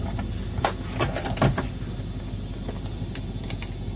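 Inside the cab of a GMC Yukon driving over rough ground: a steady low drone of the engine and tyres, with a scatter of sharp knocks and rattles from the body as it bumps along.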